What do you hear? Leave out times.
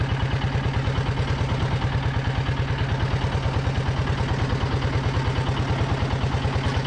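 A boat engine running steadily at a constant low speed, with a fast, even beat.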